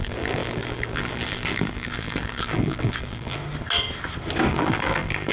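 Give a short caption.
Scattered knocks and clicks of handling as a center console is test-fitted on a pickup truck's bench seat.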